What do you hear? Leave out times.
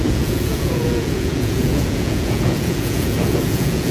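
Steady low rumble of a Taiwan Railway EMU900 electric multiple unit heard from inside the passenger cabin as it runs along the line.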